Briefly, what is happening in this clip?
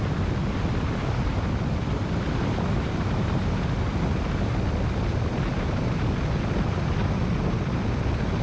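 Car driving at steady speed: continuous tyre-on-road and wind noise, a dense low rumble with a hiss above it, unchanging throughout.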